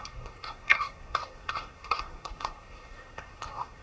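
Close-up eating sounds as yogurt is spooned from a plastic cup with a metal spoon and eaten: a quick, irregular run of sharp clicks, thinning out near the end.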